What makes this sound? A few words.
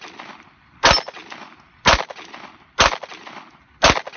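pistol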